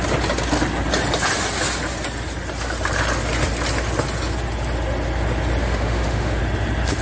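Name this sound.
freight train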